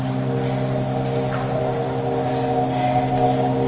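A steady drone of several low tones held together as one chord, with a higher tone joining about half a second in.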